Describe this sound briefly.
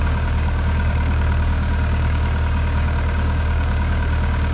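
An engine idling steadily: an even, unchanging drone with a strong low hum and no change in speed.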